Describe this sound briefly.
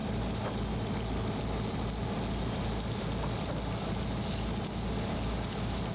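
Charter fishing boat's engine running steadily under way: a loud, steady low drone with a fast throbbing underneath.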